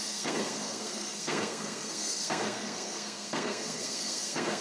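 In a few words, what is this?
pile driver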